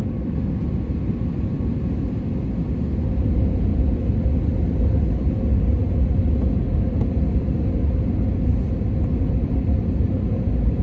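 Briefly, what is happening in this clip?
Steady cabin noise of a jet airliner on its landing approach, heard inside the cabin by the window: a low rumble of engines and rushing air with a faint steady hum.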